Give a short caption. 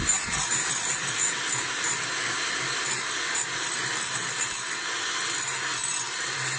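Electric hand mixer running steadily with its twin beaters whisking egg whites in a glass jug, the whites frothing up on the way to stiff peaks.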